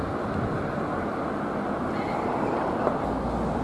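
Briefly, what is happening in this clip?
Steady outdoor background rumble with no distinct events.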